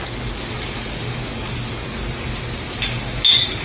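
Chicken frying faintly on a tawa while chopped tomato is tipped in, a soft steady sizzle. Near the end come three sharp clinks and knocks against the pan, the loudest two in quick succession.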